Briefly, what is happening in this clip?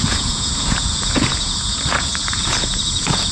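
Footsteps of a person walking on a dirt and grit path, short scuffing steps at a steady walking pace. Behind them runs a steady high-pitched chorus of insects.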